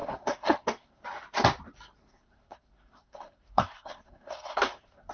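Cardboard box being handled and opened: an irregular run of short scrapes, rustles and knocks.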